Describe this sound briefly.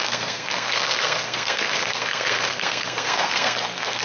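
Plastic poly mailer bag crinkling and rustling as it is handled and pulled open by hand, in irregular crackly bursts.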